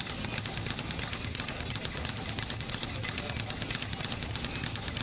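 Speed bag being punched in a fast, steady rhythm, the leather bag rapping against its rebound board several times a second.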